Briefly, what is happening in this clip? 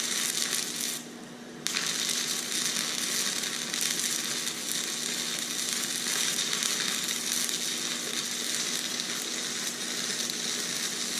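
Shielded metal arc (stick) welding: a ZENY 160-amp inverter welder at full output on 220 V burning a 5/32-inch E7018 electrode.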